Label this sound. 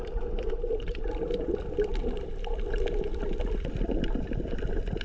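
water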